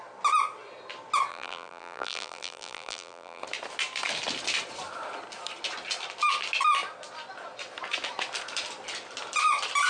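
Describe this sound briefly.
A squeaky toy squeezed again and again: short high squeaks, one at a time or in pairs.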